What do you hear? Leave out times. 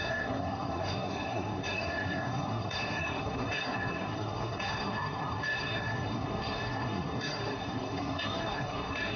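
Geared Shay steam locomotive No. 5 working as it pulls a passenger train away, a dense steady noise of exhaust and running gear.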